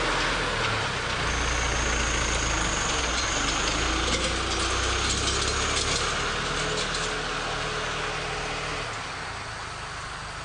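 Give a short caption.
Tractor engine running with a hay baler hitched behind.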